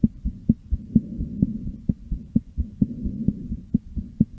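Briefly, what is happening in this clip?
A person's heartbeat recorded close up.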